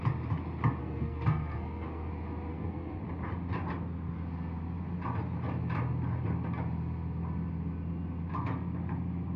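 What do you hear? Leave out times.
A hydraulic crawler excavator's diesel engine runs steadily as the machine digs and swings, easing and picking up with the load. Several sharp metal knocks come from the machine.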